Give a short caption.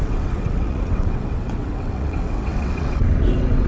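Motorcycle engine running with road and wind noise while riding through traffic, a steady low rumble.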